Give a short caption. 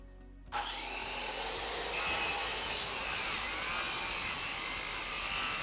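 Power saw cutting through framing lumber.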